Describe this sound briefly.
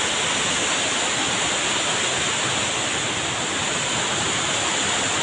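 Waterfall and stream water rushing in a steady, unbroken roar.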